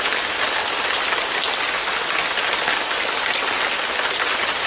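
A steady, even hiss like rain falling on a surface, with faint scattered ticks through it.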